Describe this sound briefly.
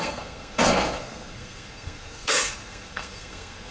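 A series of sharp clinks and knocks as a china bowl, metal scale pans and an aluminium pot are handled, and rice is tipped from the bowl into the pot, each sound brief and fading fast.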